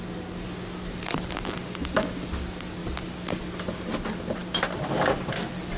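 Irregular light clicks and knocks from handling, a dozen or so, starting a little over half a second in, over a steady low hum.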